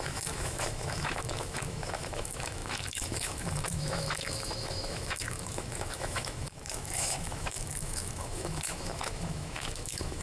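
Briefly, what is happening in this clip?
A person biting and chewing crunchy fried food close to the microphone, with many sharp crunches and clicks throughout.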